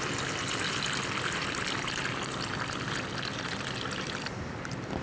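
Water poured in a steady stream from a terracotta jug into a pressure cooker of mutton and masala, splashing and trickling faintly, stopping abruptly shortly before the end.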